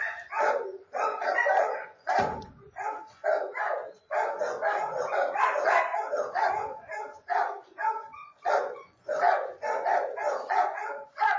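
Shelter dogs barking in rapid, near-continuous runs of several barks a second, with a brief lull about eleven and a half seconds in.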